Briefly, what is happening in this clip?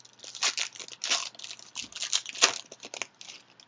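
Plastic wrapping on a trading-card box crinkling and tearing in repeated crackly bursts as the box is opened and the cards handled.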